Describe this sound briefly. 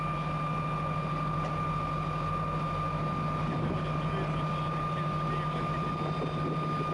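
MiG-15UTI jet trainer's turbojet engine running at idle on the ground, a steady high whine.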